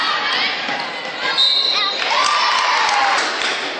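Basketball dribbled on a hardwood gym floor amid crowd voices and shouts in a large echoing gym. A short high-pitched tone sounds about halfway through, followed by one long drawn-out shout.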